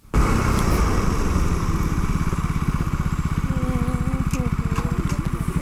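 Motorcycle engine running, heard from the rider's seat, with a steady pulsing exhaust note that is loud at first and then eases off as the bike slows.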